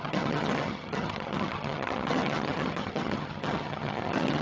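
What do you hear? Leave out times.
Fireworks display: aerial shells bursting one after another in a rapid, nearly continuous string of bangs.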